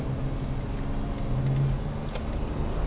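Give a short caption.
Car engine and road noise heard from inside the cabin: a steady low hum.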